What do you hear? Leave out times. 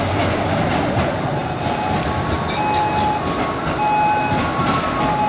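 Fire engine sirens sounding together as the convoy passes: slow wails rising and falling, a rapid yelp.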